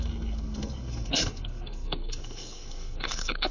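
Car engine idling with a low steady hum, then a series of sharp clicks and knocks: one loud one about a second in, and a quick cluster near the end.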